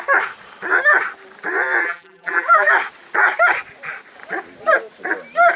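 German shepherd dog yipping and whining in a rapid run of short high-pitched cries, about two a second.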